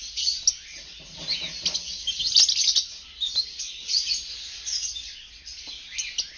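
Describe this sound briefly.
A crowded cage of lovebirds chattering and screeching in a continuous shrill din. A few sharp knocks break through it.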